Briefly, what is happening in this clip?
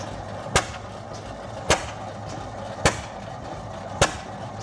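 Vintage steel-wheeled tractor's engine idling slowly.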